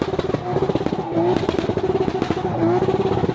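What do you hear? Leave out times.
2JZ-swapped BMW E60 saloon doing a smoky wheelspin pull-away, its engine revving up sharply again and again, about a dozen quick rising revs in a row.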